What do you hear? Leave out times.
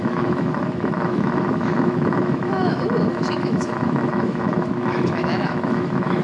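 A loud, steady droning hum holding one fixed low tone throughout, with a woman's voice speaking now and then over it.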